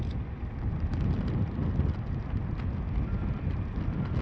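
A JNR DD14 diesel rotary snowplow locomotive at work, its rotary blower cutting into deep snow and throwing it aside. The engines and blower make a steady low rumble.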